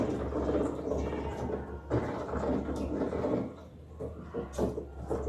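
Ducklings feeding in a plastic tub, their bills nibbling at lettuce and dabbling in water: a soft, rapid pattering and clicking, with a few sharper taps.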